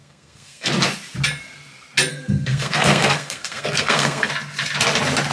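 A plastic bag of washing powder being handled and crinkled: a couple of brief rustles, then a sharp crackle a little under two and a half seconds in and continuous crinkling.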